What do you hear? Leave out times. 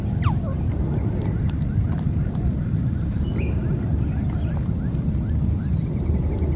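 Baby monkeys giving faint, scattered short squeals and calls while they scuffle, over a steady low rumble.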